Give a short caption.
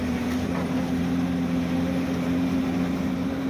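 Tracked demolition excavator's diesel engine and hydraulics running steadily close by.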